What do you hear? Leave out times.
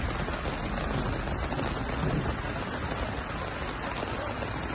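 Steady rain falling.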